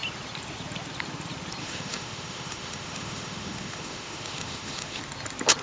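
Outdoor ambience by open water: a low steady hum with scattered faint clicks and ticks, and one sharp click about five and a half seconds in.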